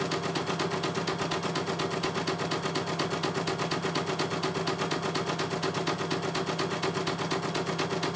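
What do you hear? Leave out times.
CNY E900 computerized embroidery machine stitching a design: a steady, rapid, even clatter of needle strokes.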